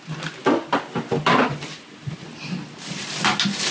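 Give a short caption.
Plastic supermarket bags rustling and packages being handled.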